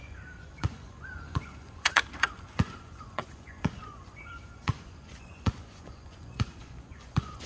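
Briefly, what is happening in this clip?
Basketballs bouncing on a court.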